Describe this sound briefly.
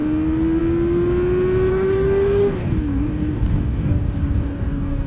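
Sportbike engine pulling steadily under acceleration.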